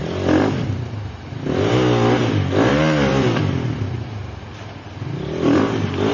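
Kovi 250 Lite enduro motorcycle engine running at low speed and blipped several times, its pitch rising and falling with each burst of throttle, as the bike crawls over rocks.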